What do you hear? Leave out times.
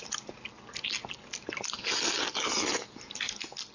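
Close-miked eating of spicy beef bone marrow: wet chewing with many small clicks, and half a dozen louder noisy bites spread through.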